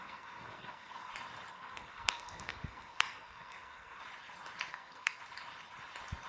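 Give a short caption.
Wood fire crackling faintly: scattered sharp pops, about half a dozen, over a quiet steady hiss.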